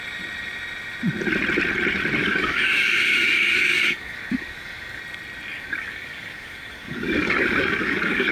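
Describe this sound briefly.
Scuba diver breathing through a regulator underwater.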